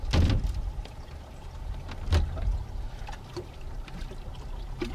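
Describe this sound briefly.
A few sharp knocks and bumps against an aluminium boat hull.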